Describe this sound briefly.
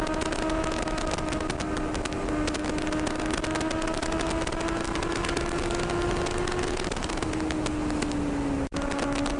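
Kawasaki Ninja ZX-6R's 636 cc inline-four engine running hard at highway speed.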